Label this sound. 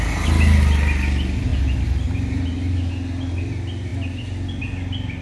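birds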